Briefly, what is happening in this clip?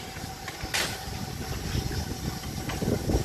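Steam locomotive approaching at low speed.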